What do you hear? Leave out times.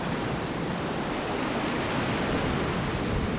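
Rushing river water heard from an inflatable whitewater kayak.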